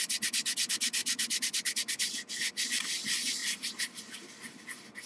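Embossed cardstock being sanded by hand with quick back-and-forth strokes, about nine a second, that grow fainter and stop near the end. The raised embossing is being sanded to bring out the cardstock's core colour.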